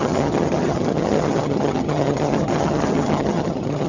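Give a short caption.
Passenger train running at speed, heard from an open carriage window: a steady rumble of wheels on rail mixed with wind buffeting the microphone.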